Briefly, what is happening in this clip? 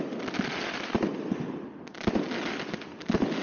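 Aerial fireworks: multi-shot battery charges of 25–50 mm calibre launching and bursting in a rapid, nearly unbroken stream of bangs.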